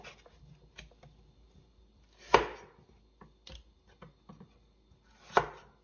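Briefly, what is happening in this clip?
Kitchen knife cutting peeled potatoes into large cubes on a wooden cutting board.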